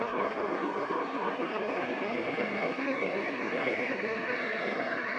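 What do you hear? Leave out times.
Lionel Greenbrier model steam locomotive and its freight cars running along the layout's track: a steady, dense rumble of wheels and running gear.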